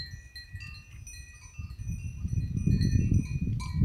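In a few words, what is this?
wind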